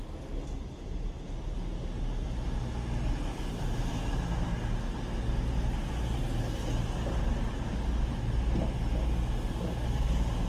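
Diesel freight locomotive running with a steady low engine rumble, a little louder from about two and a half seconds in.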